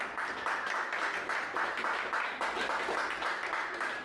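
Audience applauding, with close-by claps standing out in a quick, even rhythm of about five a second over the clapping of the rest.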